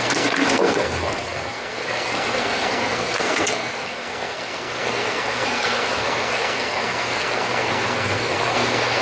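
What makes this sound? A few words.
fish tank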